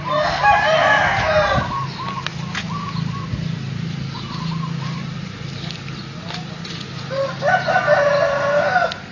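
Rooster crowing twice, each crow about a second and a half long, one about half a second in and the other near the end. Short fainter bird calls come between the crows.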